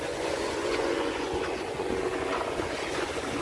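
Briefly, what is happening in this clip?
Street traffic: a motor vehicle's engine running steadily, with wind rumbling on the microphone.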